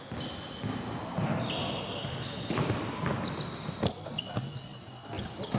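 Live basketball play on a hardwood gym court: sneakers squeaking in short, high squeals, the ball bouncing with a few sharp knocks, and scattered player voices, all echoing in a large hall.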